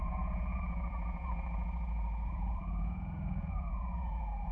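Honda Shadow cruiser's V-twin engine running at low speed in stop-and-go traffic, a steady deep rumble. Over it, a wavering tone slides slowly up and down.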